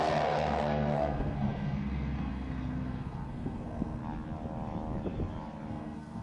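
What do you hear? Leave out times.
Piston engines of two propeller-driven aerobatic planes droning overhead while they fly loops.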